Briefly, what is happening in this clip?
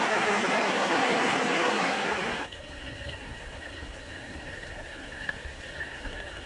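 Creek water rushing, an even, loud hiss of flowing water.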